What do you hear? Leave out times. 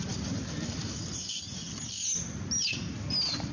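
Macaques screaming in distress during a scuffle.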